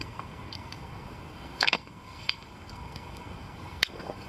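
Scattered light clicks and knocks, with a louder knock about one and a half seconds in and a sharp single click near the end.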